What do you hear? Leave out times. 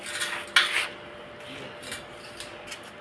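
Stainless steel railing rods and fittings knocking and clinking against each other as they are fitted into the posts.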